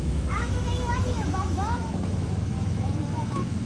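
A steady loud low rumble, with children's voices calling briefly over it in the first half.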